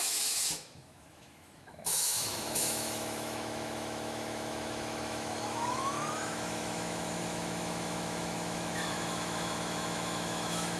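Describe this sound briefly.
Tormach 1100MX CNC mill milling an aluminium blank under coolant spray.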